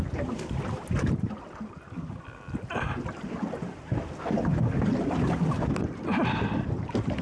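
Wind buffeting the microphone out on open water, with irregular low rumbling gusts. A brief higher-pitched sound comes about two and a half seconds in and another short one near the end.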